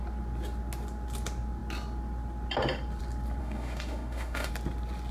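A knife cutting the seal on a small cardboard box, and the box being worked open by hand: a run of short scratches and clicks, with one louder, brief sound about three seconds in.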